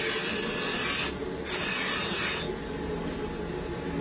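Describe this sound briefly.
Abrasive scraping of the steel blank of a forged fishtail gouge being shaped.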